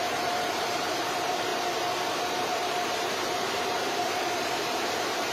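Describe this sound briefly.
Many Antminer ASIC cryptocurrency miners' cooling fans running together: a loud, steady rush of air with a constant mid-pitched whine.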